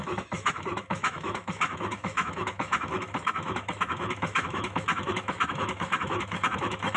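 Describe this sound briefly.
22 hp Ruston Hornsby horizontal single-cylinder diesel engine running slowly and steadily.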